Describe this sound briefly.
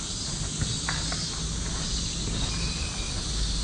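Steady shrill chorus of cicadas.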